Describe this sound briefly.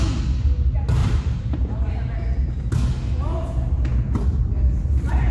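Volleyball rally.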